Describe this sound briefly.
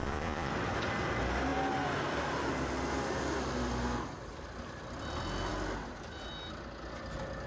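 Engine of a LUTON self-loading concrete mixer running and revving under load as the machine drives and works its loading bucket. A faint beeping warning alarm sounds in two short runs.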